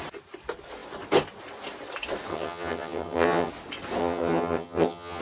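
A puffer winter coat being handled and fastened: fabric rustling, with a few sharp clicks from its hardware.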